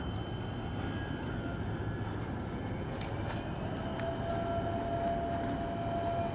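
Harbour ambience of wind and water with a steady distant hum; about halfway through a distant engine tone swells, holds and fades near the end, with a few faint clicks.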